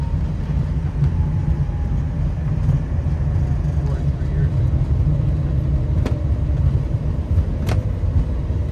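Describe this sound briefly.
Airbus A321 cabin noise on the landing rollout.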